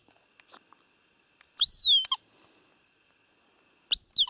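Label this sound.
game call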